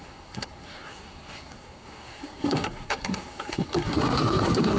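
Warm Parsun 2 hp outboard motor being pull-started: a few short rasping pulls of the start cord about two and a half seconds in, then the engine catches about four seconds in and runs steadily.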